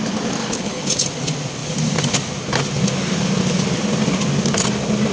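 Scattered light metal clinks and clicks of a carburetor body, its small screws and a screwdriver being handled while the carburetor is taken apart, over a steady low hum.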